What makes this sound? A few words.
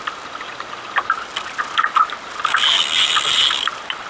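fishing reel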